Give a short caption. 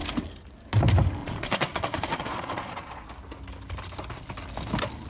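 Bicycle on a dry dirt trail: rapid clicking from the freewheel hub as the bike coasts.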